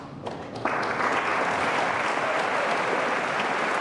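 Audience applause: a few scattered claps, then, just under a second in, the whole audience breaks into full, steady clapping.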